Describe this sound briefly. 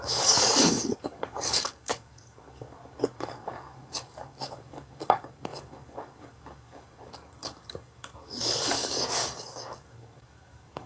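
Close mouth sounds of eating spicy instant pancit canton noodles and hard-boiled egg: wet chewing and smacking with many small clicks.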